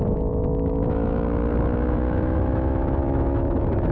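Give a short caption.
A 400 cc race motorcycle's engine running hard on track, its note rising and falling through the corners under a steady rush of wind on the onboard microphone.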